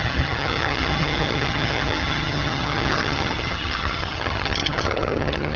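Mountain bike rolling fast over a dirt and gravel trail: a steady rush of wind and tyre noise, with a patter of sharp clicks and rattles from loose gravel and the bike from about four and a half seconds in.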